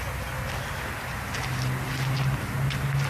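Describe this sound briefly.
A low buzzing like a fly close to the microphone, over steady outdoor background noise.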